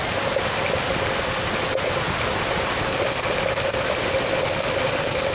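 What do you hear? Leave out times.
Water heating toward a boil in a metal water bottle set in a small twig campfire: a steady bubbling hiss, with a few sharp snaps from the burning twigs.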